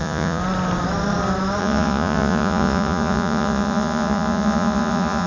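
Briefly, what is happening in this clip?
Blade 350 QX quadcopter's brushless motors and propellers humming, heard from the camera mounted on the drone.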